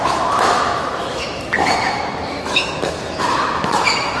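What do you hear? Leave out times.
Pickleball rally.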